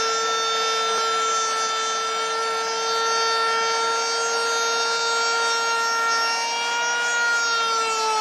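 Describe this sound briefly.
Router spindle of a homemade CNC machine running at full speed while its bit surfaces an OSB spoilboard: a steady high-pitched whine over the hiss of the cut.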